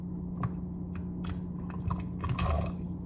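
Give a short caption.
Sliced rice cakes dropped into a pot of hot broth: a scatter of small soft plops and taps, a few at a time.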